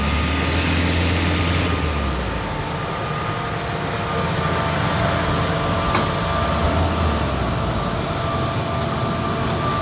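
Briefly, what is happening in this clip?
Hitachi ZX350LC tracked excavator's diesel engine idling steadily, with a constant low rumble and a steady whine, and a few faint clicks.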